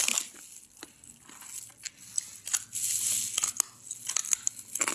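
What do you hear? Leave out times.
A person biting and crunching hard frozen ice, chewing it with a dense, irregular run of sharp cracks and crunches broken by short pauses.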